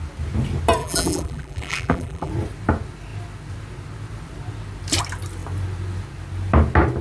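Kitchen clatter over a wok of soup broth: a string of short clinks and knocks with small splashes, over a low steady hum. The two loudest knocks come close together just before the end.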